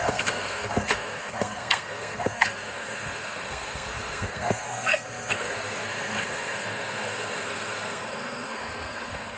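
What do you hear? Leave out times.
Plastic clicks and knocks as the vacuum cleaner's top cover is snapped shut.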